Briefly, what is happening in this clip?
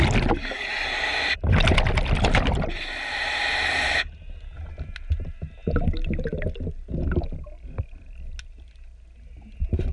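A diver breathing through a regulator underwater.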